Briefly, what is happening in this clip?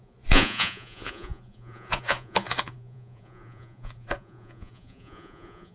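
A single shot from a 1972 Anschutz 54 bolt-action .22 LR rifle, a sharp crack with a short tail.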